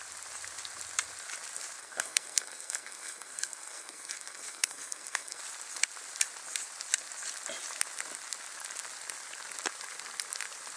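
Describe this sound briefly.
Eggs, onions and mushrooms frying in a stainless-steel pan: a steady sizzle with frequent small pops and crackles.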